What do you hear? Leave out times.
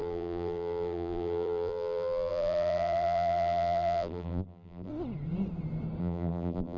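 Electric motor and propeller of an RC aircraft whining in flight, the pitch wandering up and down with the throttle.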